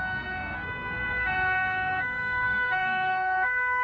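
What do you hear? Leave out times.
Ambulance siren: a brief fast rising-and-falling sweep over road traffic noise.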